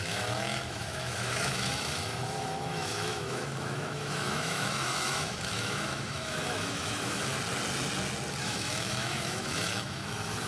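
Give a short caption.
Several demolition-derby pickup trucks' engines revving hard over one another, their pitch constantly climbing and falling as they push and ram in the mud, with occasional bangs from hits.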